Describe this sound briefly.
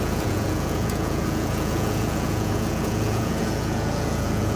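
Troy-Bilt Mustang RZT 60-inch zero-turn riding mower running steadily with its blades engaged while driving and cutting tall grass. The engine makes a loud, even drone with a slight regular pulse.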